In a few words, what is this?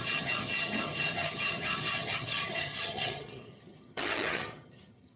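hacksaw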